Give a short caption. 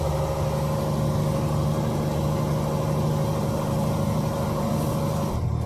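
Semi-truck's diesel engine running steadily, heard inside the cab while driving on the highway.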